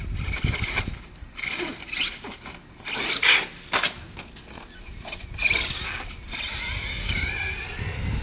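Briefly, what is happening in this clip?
Brushless electric motor of a Traxxas Revo 3.3 monster truck converted with a Tekno E-conversion kit and a Castle Mamba Monster 2200kv system, whining up and down in pitch as the truck accelerates and slows.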